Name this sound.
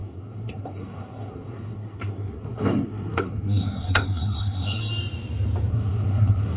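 pots and pans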